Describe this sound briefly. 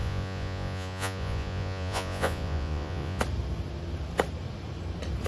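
Kitchen knives cutting yellow watermelon on a wooden cutting board.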